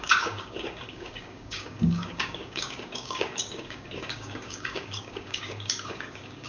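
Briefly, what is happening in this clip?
Close-miked chewing: irregular wet smacks and mouth clicks from a man chewing a mouthful of food.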